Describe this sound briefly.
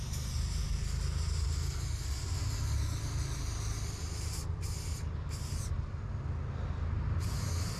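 Aerosol spray-paint can spraying yellow paint onto a wall: a hiss that stops and restarts in short bursts as the nozzle is pressed and released between strokes, over a low steady rumble.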